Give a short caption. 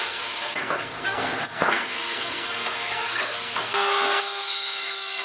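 Table saw with a circular blade ripping knotty softwood boards lengthwise: a steady blade whine under the hiss of the cut, changing abruptly several times.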